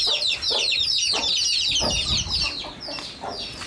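Chickens clucking amid a dense chatter of short, high bird chirps, which thin out after about three seconds, with a few scattered knocks.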